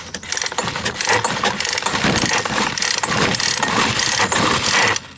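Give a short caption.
Poulan Pro handheld leaf blower's two-stroke engine being cranked with repeated pulls of the recoil starter cord. It turns over without firing because there is no spark at the plug.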